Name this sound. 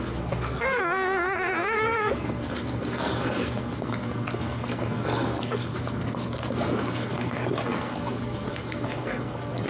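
puppy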